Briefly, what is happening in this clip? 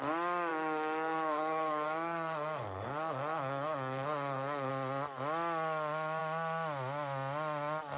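McCulloch SP81 two-stroke chainsaw at full throttle, cutting through a big log under load, its pitch sagging now and then as it bogs in the wood.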